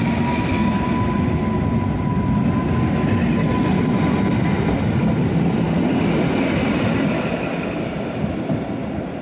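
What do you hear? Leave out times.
EN57AL electric multiple unit pulling away from the platform: its traction motors whine, rising steadily in pitch as it gathers speed, over the rumble of wheels on rail.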